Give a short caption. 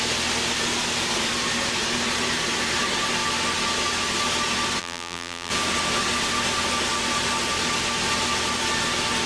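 Baileigh PL-1022VS bench-top metal lathe running with its chuck spinning. Its motor whine rises in pitch as the variable-speed knob turns the spindle speed up, holds steady.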